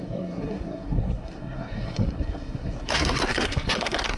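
Wind rumbling on the microphone of a kayak-mounted camera, with lapping water. About three seconds in comes a dense run of sharp crackles and rustles from handling close to the microphone.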